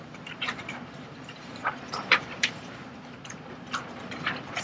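Worksheet paper being handled and swapped under a document camera: faint scattered clicks and light rustles.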